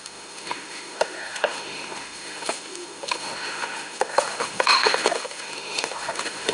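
A metal utensil stirring thick muffin batter in a glass bowl, with irregular clinks and scrapes against the glass. A cluster of louder knocks comes about four and a half seconds in and again near the end.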